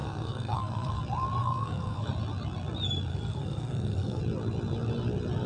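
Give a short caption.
Jammed city traffic of cars and motorbikes: a steady low engine rumble.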